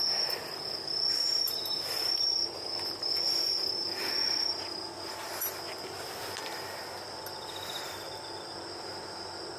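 Crickets chirping: a thin, steady high trill, broken into short phrases for the first half and then continuous. Soft rustling noises in the first half, and two faint clicks.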